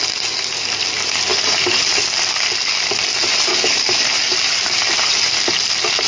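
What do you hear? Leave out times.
Green chillies frying in hot groundnut oil with mustard seeds and chana dal in a non-stick kadai: a steady sizzling hiss with occasional light clicks of stirring.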